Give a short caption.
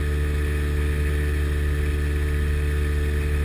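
Sea Ray Sea Rayder jet boat's two-stroke engine running steadily under way, holding an even speed with no revving, heard from on board.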